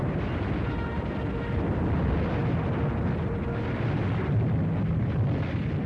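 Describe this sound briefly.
Continuous heavy rumble of bombing and explosions from an old film soundtrack, with no single blast standing out.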